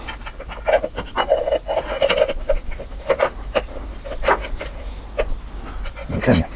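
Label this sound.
bolts handling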